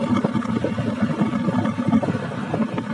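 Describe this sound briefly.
Motorbike engine running steadily while riding, mixed with wind rushing over the microphone.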